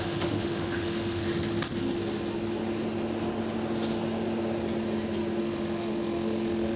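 Trolleybus running, heard from inside the cabin: a steady electric hum over road noise, with a second, lower hum joining about two seconds in and a few light rattles.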